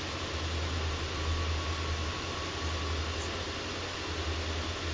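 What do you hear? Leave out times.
Steady low hum and faint hiss of room and microphone background noise.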